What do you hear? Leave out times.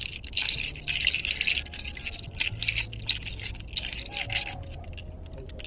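Close, scratchy rubbing and rustling in quick, uneven strokes: a wooden massage spoon and hands being worked over hair and clothing right beside a clip-on microphone.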